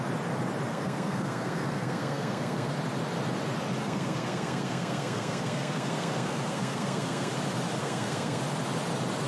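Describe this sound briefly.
Brown noise mixed with white noise: a steady, unbroken hiss, heaviest in the low range.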